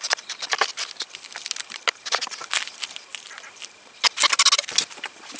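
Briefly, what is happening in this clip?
Kitchen knife chopping cucumber and tomato on a bamboo cutting board: irregular sharp taps of the blade on the wood, with a few denser bursts of scraping and cutting. A faint steady high whine runs under it.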